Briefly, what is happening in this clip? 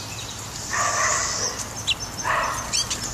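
Small songbirds chirping and calling.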